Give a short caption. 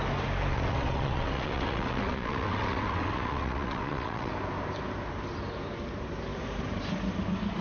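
Road traffic.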